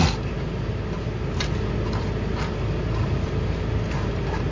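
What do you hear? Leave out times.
Steady low hum of a running car, heard inside its cabin.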